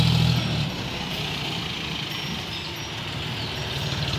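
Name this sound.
tractor engine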